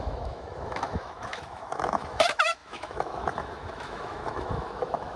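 Skateboard wheels rolling on smooth concrete, a steady rumble with a few sharp knocks from the board, the loudest a little over two seconds in.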